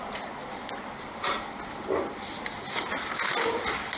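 Sheets of paper rustling as they are handled, in a few short rustles, the loudest one near the end.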